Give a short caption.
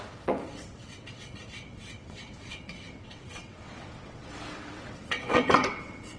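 Metal hand tools clinking and scraping against steel exhaust-system parts under a car.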